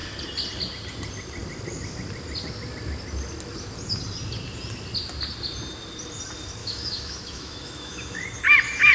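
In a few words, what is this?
bird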